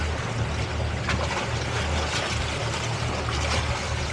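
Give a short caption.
Towboat's engines running steadily under load while towing a boat lashed alongside, with water splashing and sloshing along the hulls and a few small clicks.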